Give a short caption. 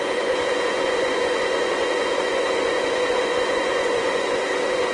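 Turbine helicopter in a low hover: a steady engine and rotor drone with a constant whine, unchanging throughout.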